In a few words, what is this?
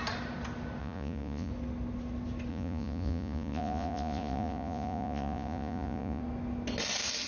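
welding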